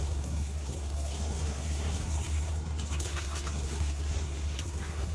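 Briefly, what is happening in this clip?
Water running from a garden hose and trickling into a small bowl, a steady pour.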